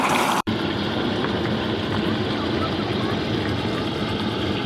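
Brisket searing in ghee in an Instant Pot on high sauté: a steady sizzling hiss. It breaks off abruptly less than a second in, and a quieter, even hiss carries on after the break.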